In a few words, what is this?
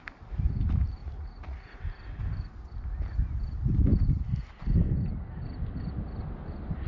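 wind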